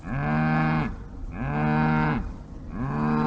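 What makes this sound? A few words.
cow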